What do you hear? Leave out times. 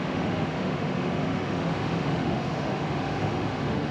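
Car driving and accelerating.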